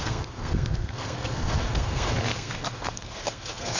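Footsteps walking over snow: irregular thumps over a steady rushing noise.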